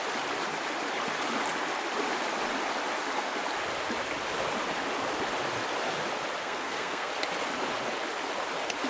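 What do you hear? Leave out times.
Shallow stream running over stones and small rapids: a steady rush of water.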